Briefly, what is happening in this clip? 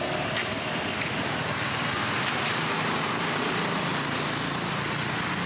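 Steady road traffic noise, with engines running continuously.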